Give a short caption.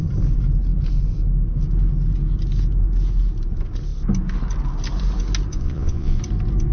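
Car driving, heard from inside the cabin: a steady low engine and road rumble with scattered clicks and knocks.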